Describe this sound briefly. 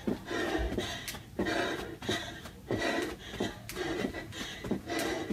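A woman breathing hard in quick gasps while doing half burpees.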